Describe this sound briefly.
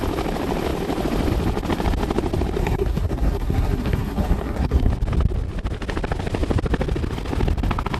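Columbia 107-II Vertol tandem-rotor helicopter running its twin turboshaft engines with both rotors turning.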